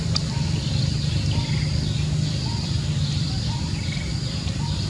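Outdoor forest ambience: a steady low hum under a haze of insect and bird chirping, with a short call repeating about every two-thirds of a second. One sharp click about half a second in.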